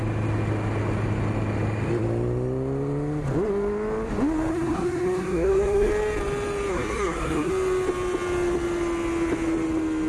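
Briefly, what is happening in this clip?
Honda CBR600 F4i's inline-four engine heard from the rider's seat: a steady drone at constant speed.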